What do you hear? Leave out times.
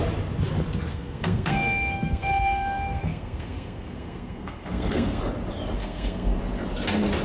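Schindler 500A traction elevator cars in service.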